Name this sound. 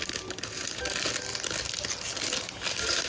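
plastic bag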